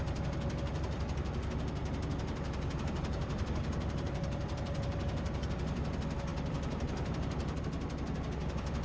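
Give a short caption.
Tractor engine running steadily under load, heard from inside the cab, with a fast, even knocking pulse.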